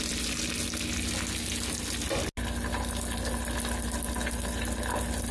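An egg frying in butter in a small nonstick pan: a steady, fine sizzle and crackle, with one short click about halfway through.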